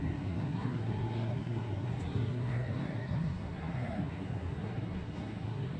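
Outdoor park ambience: a steady low rumble, with faint distant voices and a few faint bird chirps.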